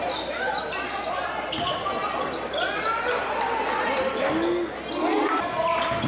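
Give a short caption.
Live basketball game sound in a large gym: a ball bouncing on the hardwood court, sneakers squeaking, and players and spectators calling out.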